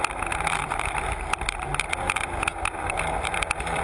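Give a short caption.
Sea-Doo personal watercraft running at speed, its engine and jet drive going steadily under the rush of water spray, the pitch dipping and rising a few times.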